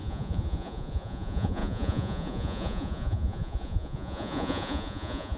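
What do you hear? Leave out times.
Wind buffeting the microphone and a snowboard sliding and scraping over the snow during a downhill run, a loud, steady rush with no breaks.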